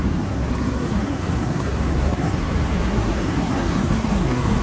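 Steady hiss of rain falling.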